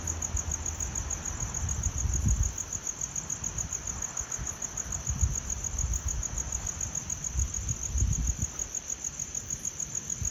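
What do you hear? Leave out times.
Crickets trilling steadily at a high pitch, a fast even pulse that never stops.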